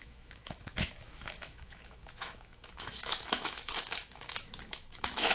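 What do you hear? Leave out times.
Foil wrapper of a 2007 Bowman Chrome baseball card pack crinkling and tearing as it is opened by hand.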